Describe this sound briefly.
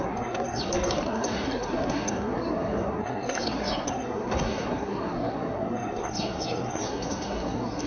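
Small garden songbirds calling around a seed feeder: many short, high chirps and repeated call notes, with scattered sharp taps and clicks, over a steady background hum.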